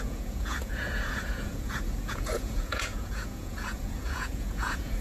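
A small paintbrush stroking paint onto a stretched canvas: a series of soft, faint scratchy brush strokes, with one sharp click about three seconds in.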